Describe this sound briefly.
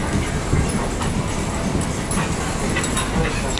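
Two dogs play-wrestling on carpet: faint scuffling of paws and bodies with occasional soft dog noises.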